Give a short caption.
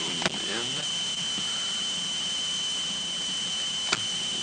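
Audio recorded through a mid-1980s RCA VHS camcorder's built-in microphone: a steady hiss under a constant high-pitched whine.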